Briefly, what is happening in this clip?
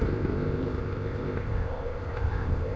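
TVS Apache RTR 160's single-cylinder four-stroke engine running at low road speed, its note falling and rising again several times as the rider works the throttle.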